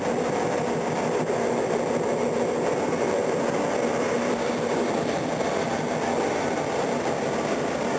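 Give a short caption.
Passenger train running at speed, heard from inside the carriage: a steady running noise of the wheels on the rails.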